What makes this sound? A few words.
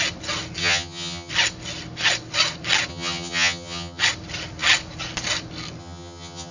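sawing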